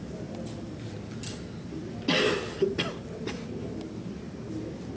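A person coughing: one loud cough about halfway through, then a shorter one right after, over low room murmur.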